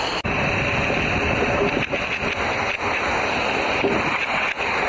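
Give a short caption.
Steady loud rush of water and a rider sliding down inside an enclosed loop water slide tube, a continuous hiss with no break.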